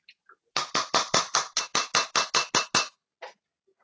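A quick, even run of about a dozen sharp knocks, about five a second, lasting a little over two seconds.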